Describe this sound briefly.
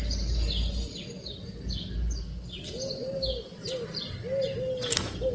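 Small birds chirping over and over.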